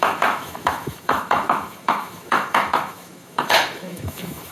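Chalk writing on a blackboard: about a dozen sharp, uneven taps and clicks as words are written, dying away near the end.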